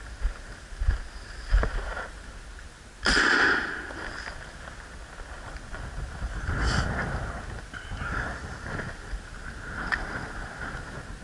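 One sharp, loud bang about three seconds in that dies away over about half a second, among scattered lighter clicks and knocks.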